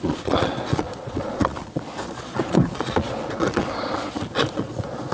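Pleated paper cabin air filter being bent and pulled out of its housing in a Volvo S80: irregular knocks, scrapes and crinkles as the filter rubs against the housing, one sharper knock about two and a half seconds in.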